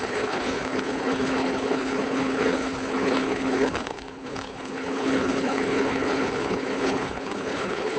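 Car driving on a country road, heard from inside the car: steady engine and tyre noise with a constant drone, easing off briefly about halfway through.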